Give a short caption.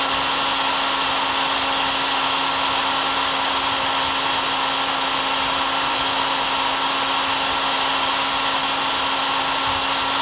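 Electric hand drill running steadily at full speed, a high motor whine.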